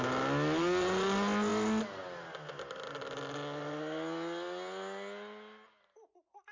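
Two-stroke scooter engine pulling away under acceleration. The pitch climbs, drops sharply at a gear change about two seconds in, then climbs again as the sound fades into the distance. A few short squeaky chirps follow near the end.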